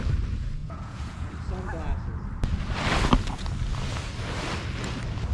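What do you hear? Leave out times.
Outdoor ambience on the microphone.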